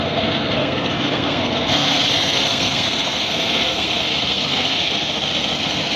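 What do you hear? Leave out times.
Homemade engine-driven circular sawmill running steadily, its large blade ripping lengthwise through a mahogany log. The cutting noise eases off briefly a few times between passes.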